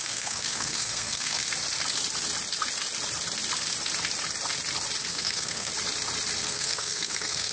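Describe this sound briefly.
Water from a natural spring dripping and running off a mossy rock overhang and splashing onto the rocks and into a shallow pool, a steady, even splashing.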